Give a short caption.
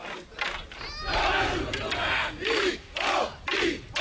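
Chuukese seated stick dance.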